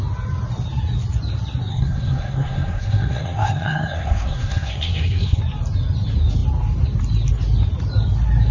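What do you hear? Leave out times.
Chickens clucking now and then over a steady high-pitched whine.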